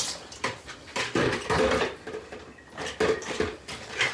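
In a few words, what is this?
kitchen tap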